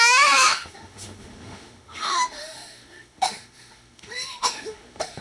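A young boy's loud, wavering cry of pain that breaks off within the first second, followed by a few short sobs and coughs. He is crying over a wound on his ankle that is being treated.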